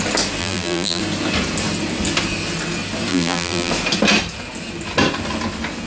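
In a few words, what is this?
tap water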